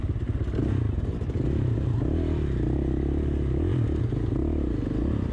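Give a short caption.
KTM 450 dirt bike's single-cylinder four-stroke engine running under load on a rocky climb, the throttle opening and closing, with rocks and the bike's chassis clattering and scraping.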